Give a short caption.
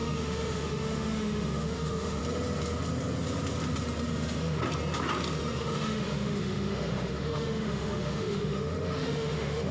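JCB tracked excavator's diesel engine running steadily under load, with a whine that rises and falls in pitch as the boom and bucket work.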